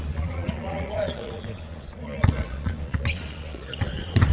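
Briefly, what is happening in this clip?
Basketballs bouncing on a hardwood court, a run of irregular thuds from several balls, with voices talking.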